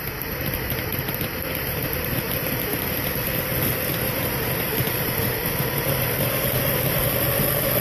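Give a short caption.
Electric motor and drivetrain of an Axial 1.9 Wraith RC crawler on snow tracks, whining as it crawls through snow.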